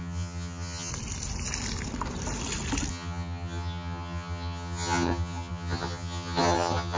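Watery morel mushroom slurry pouring from a plastic bucket and splashing onto soil and leaf litter, with louder splashes about four and a half and six and a half seconds in.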